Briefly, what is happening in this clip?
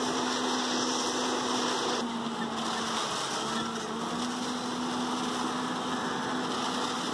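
Ajax Fiori Argo 2000 self-loading concrete mixer's diesel engine running steadily at high revs while its hydraulic loader bucket scoops aggregate and lifts.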